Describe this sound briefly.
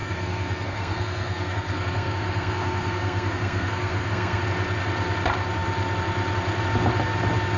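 Table saw with a large circular blade cutting wood.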